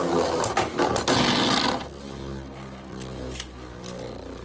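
Beyblade Burst spinning tops battling in a plastic stadium: clicking clashes and a bright scraping over about the first two seconds, then a quieter steady whirring hum as a top keeps spinning, with a single click partway through.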